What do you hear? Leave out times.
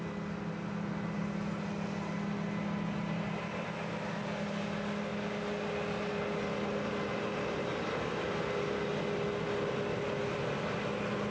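John Deere combine harvester and tractor engines running steadily with a constant mechanical hum.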